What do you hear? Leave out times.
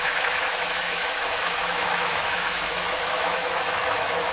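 Banana slices deep-frying in hot oil on high flame, sizzling steadily with salt-and-turmeric water just added: the water and the bananas' own moisture boiling off in the oil.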